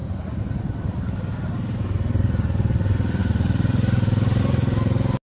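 A steady engine-like drone that grows louder a little over one and a half seconds in, then cuts off suddenly near the end.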